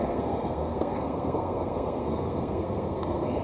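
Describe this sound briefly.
Steady rushing of flowing river water, with a few faint, short clicks scattered through it.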